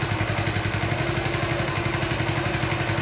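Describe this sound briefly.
Honda Chaly's small four-stroke single-cylinder engine idling steadily. A small rattling tick runs under the idle, which the owner suspects comes from the cylinder head or the cam chain.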